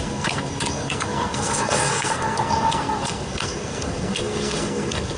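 Mouth sounds of eating grilled fish by hand: sharp, irregular lip smacks and chewing clicks, a few a second.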